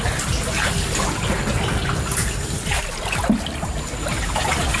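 Water trickling and sloshing around a small boat moving along a canal, with a single sharp knock about three and a half seconds in.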